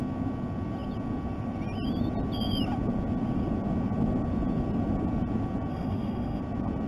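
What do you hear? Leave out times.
Steady low outdoor rumble with a faint constant electrical whine from the nest-camera feed.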